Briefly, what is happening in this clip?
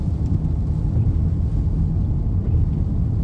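Steady low rumble of road and engine noise inside a car driving on a wet highway.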